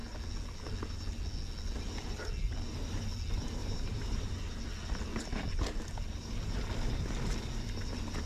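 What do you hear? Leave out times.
Transition Spur mountain bike ridden along a dirt and rock trail. Heavy wind rumble on the microphone runs under constant tyre noise and many quick clicks and rattles from the bike over roots and rocks.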